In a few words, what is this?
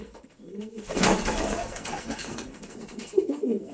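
pigeon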